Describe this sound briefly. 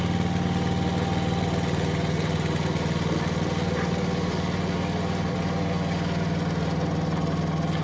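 Yanmar SV08-1 micro excavator's small diesel engine running steadily while the machine slews and works its arm and bucket, with a few light clicks.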